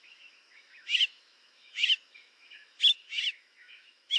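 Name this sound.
starling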